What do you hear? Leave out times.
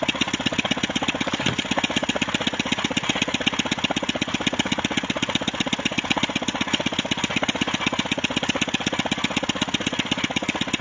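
Small fishing boat's engine running steadily at trolling speed, with a fast, even beat.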